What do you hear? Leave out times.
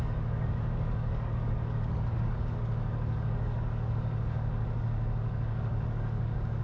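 Caterpillar C15 diesel in a Peterbilt 379 semi running steadily at cruise, a deep steady drone inside the cab with road noise.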